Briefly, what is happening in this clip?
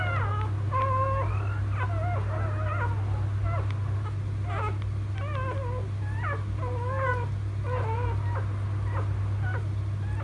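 Newborn Labrador Retriever puppies squeaking and whimpering in quick, high, wavering little cries, over and over, over a steady low hum.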